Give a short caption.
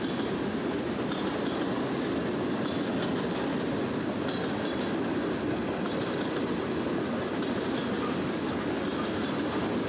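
Loud, steady rumble of a long freight train of tank cars and boxcars rolling past, steel wheels running on the rails, with no letup.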